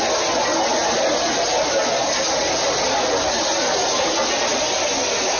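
Steady machinery noise of a small scrap line running: a hammer mill and conveyor belt working, with no distinct strokes or pauses.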